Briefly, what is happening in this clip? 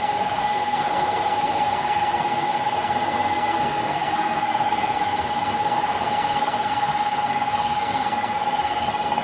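Shinkansen train pulling into the station platform.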